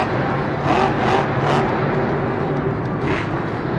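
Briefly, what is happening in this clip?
Monster truck engine running hard.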